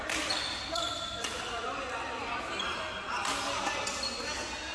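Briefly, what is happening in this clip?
Badminton rackets striking a shuttlecock in doubles rallies: sharp hits at irregular intervals throughout, echoing in a large sports hall over a steady background of voices.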